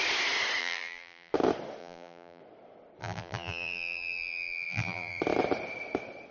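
Fireworks going off: sharp bangs and crackling bursts, with a long whistle from about three and a half seconds in to near the end that slowly falls in pitch.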